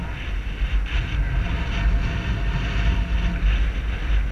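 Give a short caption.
Wind rumbling on a helmet-mounted action camera's microphone while riding a mountain bike, with the tyres crunching over a gravel dirt road.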